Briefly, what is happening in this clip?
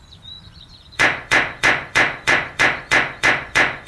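Hammering.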